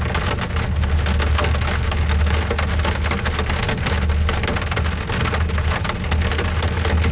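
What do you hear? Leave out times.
Rain drumming on a car's roof and windscreen, heard from inside the cabin as a steady dense patter of drops.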